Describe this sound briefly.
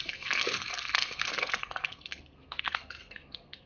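Small clear plastic bags crinkling as they are handled and opened by hand. The crinkling comes in irregular bursts.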